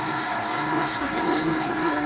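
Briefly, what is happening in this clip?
Ultimaker Original 3D printer running a print: its stepper motors whine in several steady tones over a hiss.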